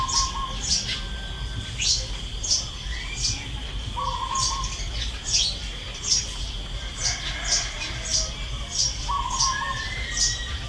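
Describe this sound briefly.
Common tailorbird calling.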